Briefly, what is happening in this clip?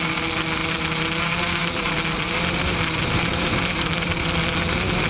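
Electric motors and propellers of an FPV drone, heard through its onboard camera: a steady buzzing whine that wavers in pitch with the throttle, over rushing air.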